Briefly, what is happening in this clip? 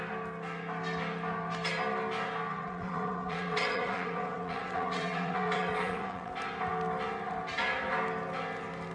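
Parish church bells ringing a festive repique, several bells sounding together with repeated strikes. A firework rocket goes off over the ringing.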